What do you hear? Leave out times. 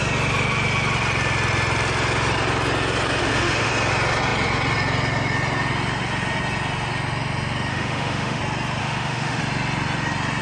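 1969 Ford 140 garden tractor's engine running steadily under load, with its mower deck cutting and mulching leaves.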